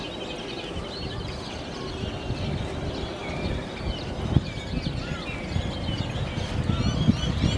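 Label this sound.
bird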